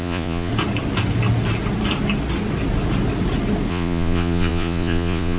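A person chewing food with the mouth closed: soft, wet mouth clicks and smacks at an irregular pace, about three a second.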